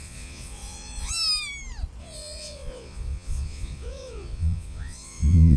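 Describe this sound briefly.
Kittens mewing: several short, high-pitched calls.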